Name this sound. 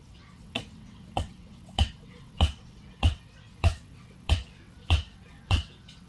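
chopping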